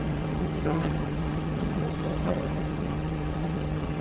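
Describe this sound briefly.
Steady electrical mains hum.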